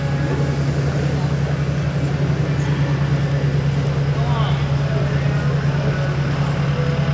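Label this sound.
machine hum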